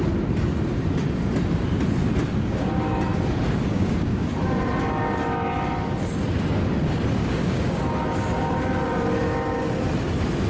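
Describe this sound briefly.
Loaded covered hopper cars of a freight train rolling past with a steady rumble and clatter of wheels on rail.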